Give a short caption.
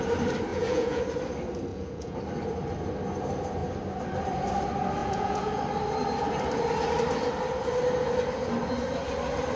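Bombardier Innovia Metro 300 train heard from inside the car as it accelerates away from a station.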